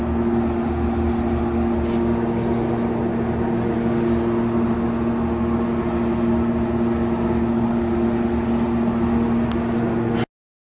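Steady mechanical hum with a low rumble and two steady tones, cutting off for a moment about ten seconds in.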